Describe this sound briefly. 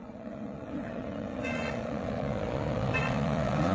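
A large truck approaching and passing, its engine and tyre noise getting steadily louder.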